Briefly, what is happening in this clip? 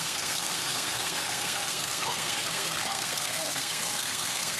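Water running steadily from a tap into a bathtub.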